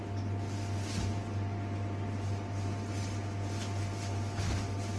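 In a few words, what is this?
machine hum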